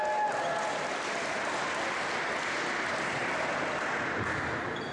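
Crowd in a school gymnasium applauding at the end of a sung national anthem. The singer's last held note dies away in the first half-second, and the applause thins out near the end.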